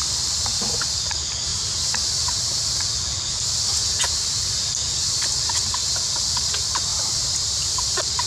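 A faint, steady chorus of insects, high-pitched and unbroken, with scattered light ticks and crackles.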